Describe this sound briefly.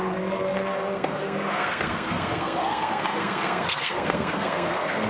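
Touring and GT race cars' engines running hard as cars pass one after another, the engine notes climbing slowly and breaking off several times at gear changes.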